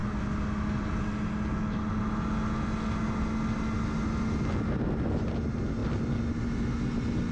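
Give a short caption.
Kawasaki ZX-6R inline-four motorcycle engine running at a steady, nearly constant pitch while cruising, with wind noise on the microphone.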